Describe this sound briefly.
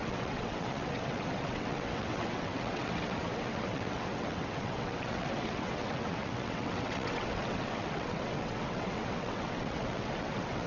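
Fast mountain river rushing over rapids and a stony bed: a steady, even roar of water.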